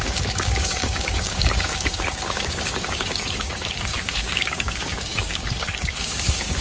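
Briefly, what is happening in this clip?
Chapli kebab patties shallow-frying in hot oil in a frying pan: steady sizzling with dense crackle.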